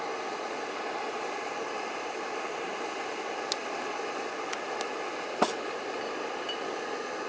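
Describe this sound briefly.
Single-burner camping gas stove running.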